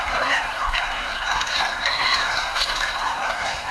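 A flock of Canada geese honking, a steady chorus of many overlapping calls.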